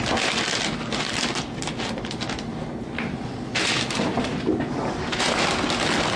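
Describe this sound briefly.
Masking tape being pulled off the roll and laid down, with paper crinkling, as a car's door jamb is masked for paint. It comes in several noisy rasping bursts.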